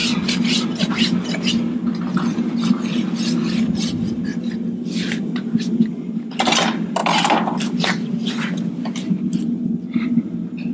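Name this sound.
hoof rasp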